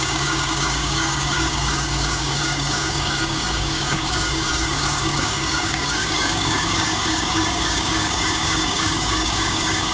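Electric mixer running steadily, its whisk beating egg yolks and sugar together in a bowl until light and creamy.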